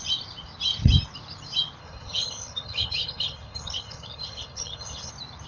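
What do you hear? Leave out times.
Small songbirds chirping.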